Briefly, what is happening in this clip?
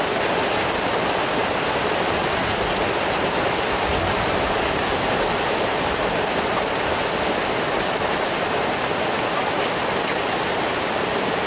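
Rain falling steadily: a dense, even hiss of drops that does not let up.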